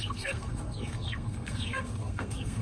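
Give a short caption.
Two-month-old chickens calling, with short falling chirps scattered through.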